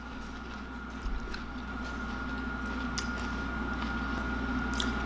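Chewing of bites of a Power Crunch chocolate wafer protein bar, with scattered small crunches and clicks over a faint steady hum.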